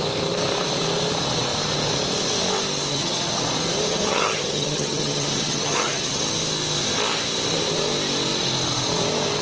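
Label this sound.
motorcycle engine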